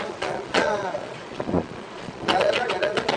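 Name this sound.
speech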